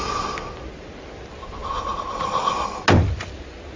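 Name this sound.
hammer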